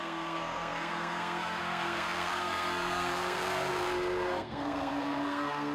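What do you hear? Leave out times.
A burnout car's engine held at high revs while its rear tyres spin and smoke on the pad.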